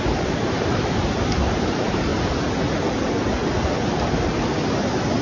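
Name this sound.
stream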